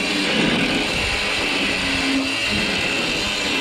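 Cordless angle grinder cutting through a rusted steel bolt in a truck bed, running steadily under load with a high whine. The bolts are too rusted to undo, so they are being cut off.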